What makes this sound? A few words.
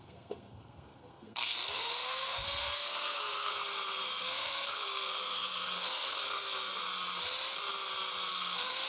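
angle grinder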